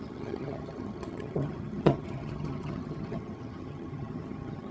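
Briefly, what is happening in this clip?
Hands gathering a bundle of thin red and black hookup wires over a wooden panel.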